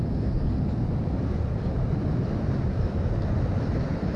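Steady wind buffeting the microphone over ocean surf breaking on the beach, a constant rushing noise heaviest in the low end.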